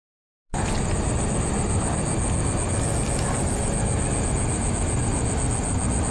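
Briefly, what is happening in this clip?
Steady high-pitched chirring of crickets over a low background rumble.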